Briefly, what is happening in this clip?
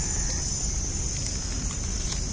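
Steady high-pitched drone of insects in the surrounding grass and trees.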